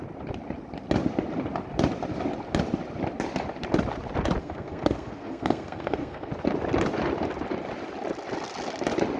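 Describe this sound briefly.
Many fireworks rockets and firecrackers going off all over a city at once: a dense, unbroken run of overlapping bangs and cracks over a continuous background din.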